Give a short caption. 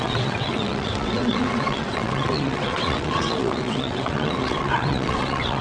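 Ducklings peeping softly as they drink and dabble, with a few sharp clicks as bills hit the bowl.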